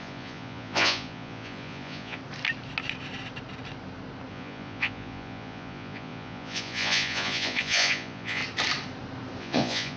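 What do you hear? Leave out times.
A kitten at play on a sheet beside wooden boards.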